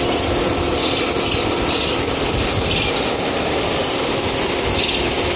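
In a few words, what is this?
insects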